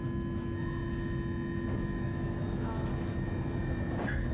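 Stockholm Metro C30 train standing at a platform, its onboard equipment giving a steady hum with several high, constant whining tones over a low rumble. A short, louder knock comes near the end.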